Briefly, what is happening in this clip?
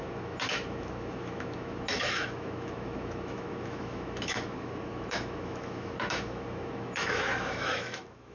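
A spoon stirring thick lentil curry in a skillet, scraping against the pan in about a dozen short, irregular strokes.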